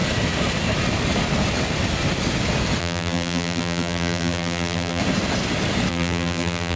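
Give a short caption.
Loaded coke hopper cars of a freight train rolling past, a steady, unbroken noise of steel wheels on rail.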